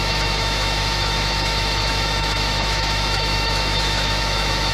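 Steady electrical hum and hiss, with several constant high whining tones above it.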